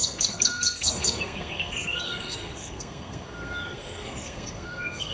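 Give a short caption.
Several songbirds singing, with repeated fast high trills and many short falling whistled phrases, over a faint steady rush of flowing river water.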